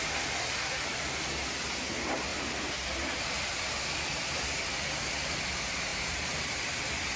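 Pressure washer jetting water against a truck's cab side and wheel: a steady hiss with a low hum underneath.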